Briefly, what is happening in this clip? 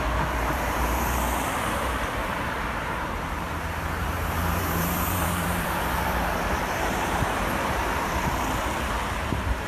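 City street traffic: cars running along the road in a steady rumble of engines and tyres.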